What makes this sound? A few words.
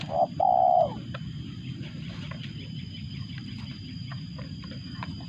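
dove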